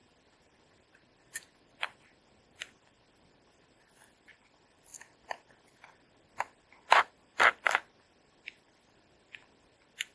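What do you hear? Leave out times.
Plastic film lid being peeled off a plastic ready-meal tray.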